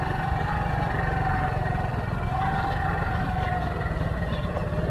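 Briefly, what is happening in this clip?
Motorcycle engine running steadily, its note rising and falling a little.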